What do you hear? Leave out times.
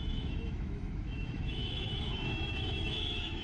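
Road vehicles running, a heavy low rumble throughout.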